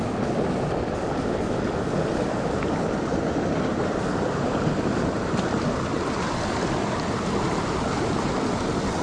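Fast-flowing creek water rushing over rocks close by, a steady, unbroken rush of water.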